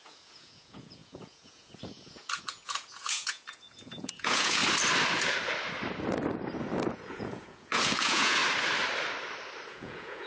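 Two shots from a Nemesis Arms Windrunner .308 rifle, about three and a half seconds apart, each followed by a long echo that dies away over a few seconds. A few sharp clicks come shortly before the first shot.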